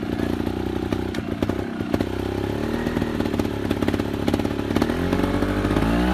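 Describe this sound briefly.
Trials motorcycle engine running at a low, steady speed.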